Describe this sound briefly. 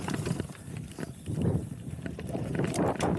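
Mountain bike descending a dirt trail: tyres rolling over dirt and roots with the chain and frame clattering over the bumps, against a low wind rumble on the microphone.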